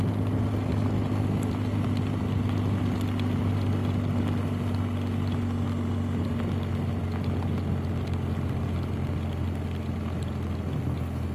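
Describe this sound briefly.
BMW R 1250 GS Adventure's boxer-twin engine running at a steady cruise, with a rushing noise on the helmet-mounted camera.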